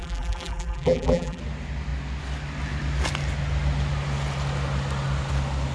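Two sharp knocks in quick succession about a second in, each with a brief metallic ring, over a steady low hum.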